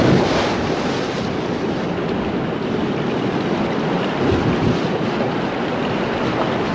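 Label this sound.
rushing noise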